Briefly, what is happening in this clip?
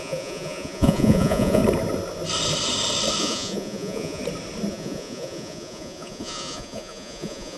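Scuba diver breathing through a regulator underwater.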